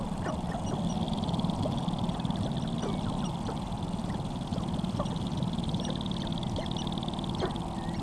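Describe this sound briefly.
Sharp-tailed grouse displaying on a lek: many short calls from several birds overlap throughout.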